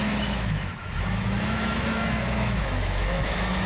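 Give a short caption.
Diesel engine of a John Deere loader tractor working dirt, its revs rising and falling again and again as it drives and pushes soil.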